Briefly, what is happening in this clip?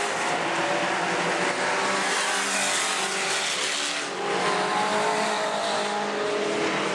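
Several mini-truck race engines running hard on a dirt oval, their notes overlapping into a steady, loud drone that rises and falls as the trucks go round.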